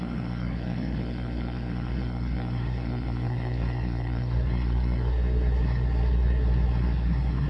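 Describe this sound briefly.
Steady electrical mains hum with a stack of overtones, and nothing else to be heard: the background hum of a silent film's transfer.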